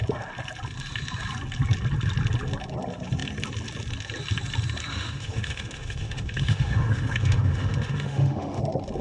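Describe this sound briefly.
Underwater sound picked up by a submerged camera: a steady low rumble of water.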